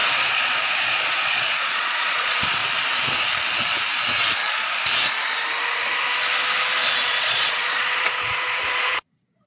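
Angle grinder with a flap disc running and grinding a rusty steel blade: a steady harsh hiss over a thin motor whine. It cuts off suddenly near the end.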